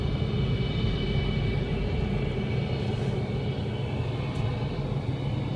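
The NASA ER-2's jet engine idling on the runway: a steady high whine over a low rumble, muffled as heard from inside a car behind the aircraft.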